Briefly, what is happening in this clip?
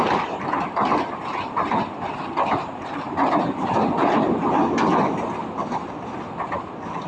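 Passenger train running, heard from an open carriage window: a steady rumble of wheels on the rails with many rail-joint clicks.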